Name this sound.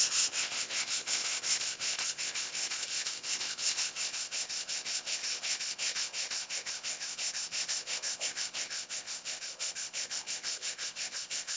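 sandpaper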